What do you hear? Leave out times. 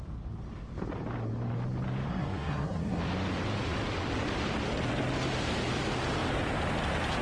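Twin-turbo Nissan 350z's V6, through a 3-inch true dual exhaust, being driven hard: revving up and dropping back again and again through the gears, over heavy wind and road noise.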